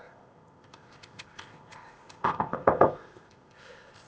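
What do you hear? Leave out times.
Footsteps with a light metallic jangling.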